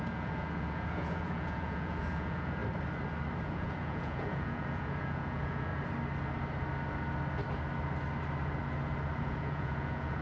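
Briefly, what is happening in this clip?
Diesel railcar of the Hitachinaka Seaside Railway running steadily along the line: a constant engine drone with wheel and rail noise and occasional faint clicks.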